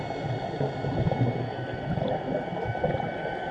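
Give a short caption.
Underwater ambience picked up by a GoPro in its waterproof housing while scuba diving.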